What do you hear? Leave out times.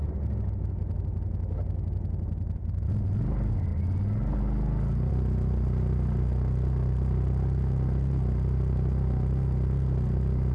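CF Moto side-by-side engine running on an off-road trail.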